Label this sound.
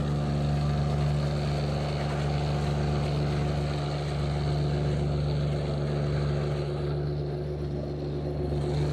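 trench roller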